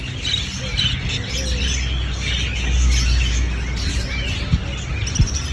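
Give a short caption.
A flock of budgerigars chirping and chattering without pause.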